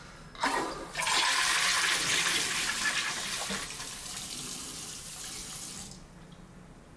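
A short knock, then a loud rushing, water-like hiss that swells quickly, slowly fades, and cuts off sharply about five and a half seconds in.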